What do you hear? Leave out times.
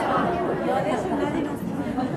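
Audience in a lecture hall chattering, many voices talking over one another in answer to a question, slowly dying down.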